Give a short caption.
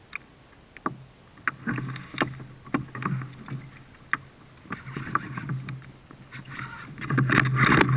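Water sloshing and knocks and clicks of fishing gear on a kayak while a tautog is fought on a rod and reel and brought to the landing net.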